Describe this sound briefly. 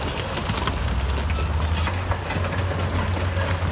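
Heavy diesel engines of a crawler bulldozer and a tipping dump truck running with a steady low rumble, with scattered knocks and clatter of rock throughout.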